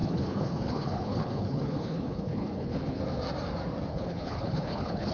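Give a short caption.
Steady, loud jet noise from T-50B aerobatic jets flying overhead.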